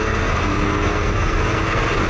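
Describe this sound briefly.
Triumph Speed Triple's inline three-cylinder engine under way, heard through heavy wind and road noise. The engine note climbs slowly in several stretches and steps down between them, as the bike pulls through the gears and shifts.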